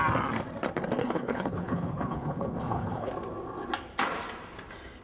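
Skateboard wheels rolling over paving stones, with scattered clicks from the joints, then a sharp crack of the board about three and a half seconds in as the skater pops an ollie over the bollards.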